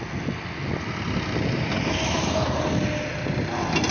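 John Deere tractor engine working hard under load as it reverses a threshing machine through wet ground, with wind buffeting the microphone. It gets louder about a second in, and a few sharp knocks come near the end.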